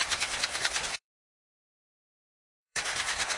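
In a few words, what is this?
flipping tiles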